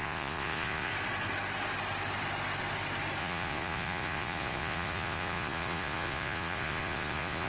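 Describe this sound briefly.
Diesel engine of a 2006 Massey Ferguson 5475SA tractor idling steadily.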